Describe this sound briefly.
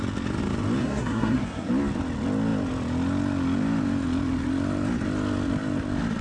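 Enduro dirt bike engine running under the rider, its revs rising and falling repeatedly with the throttle.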